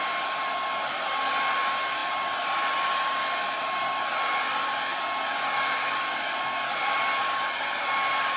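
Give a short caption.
Handheld hair dryer running continuously, blowing poured acrylic paint across a canvas: a steady rush of air with a constant high whine.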